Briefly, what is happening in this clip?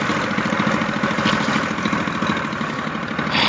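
Boat motor running steadily, with water rushing past.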